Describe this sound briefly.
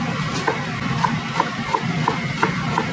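Kitchen work.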